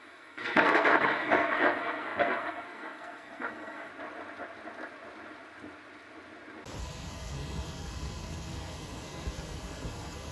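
A thunderclap about half a second in, sharp and crackling, then rolling away over several seconds. After a cut, steady downpour rain.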